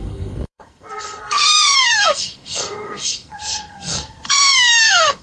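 A kitten meowing: two loud, drawn-out meows about three seconds apart, each sliding down in pitch.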